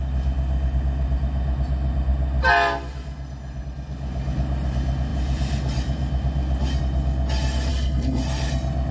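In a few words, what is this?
train horn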